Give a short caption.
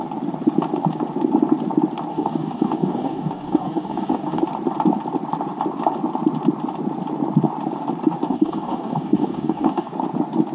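Continuous underwater crackling and clicking of small rocks rolling across the sea floor as the current and tide move them.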